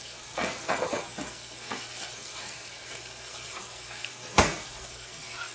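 Food frying in a skillet, a steady sizzle, with a few light clinks of a utensil about half a second in and one sharp knock about four and a half seconds in, the loudest sound.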